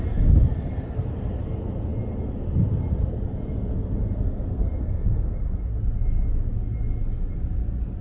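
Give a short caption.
Street ambience.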